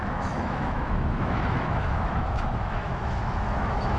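Steady road-traffic noise from the adjacent highway bridge, with wind rumbling on the microphone.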